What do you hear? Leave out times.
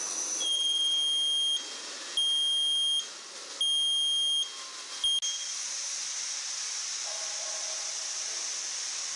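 Ultrasonic cleaning machine running with a steady hiss and a high whine.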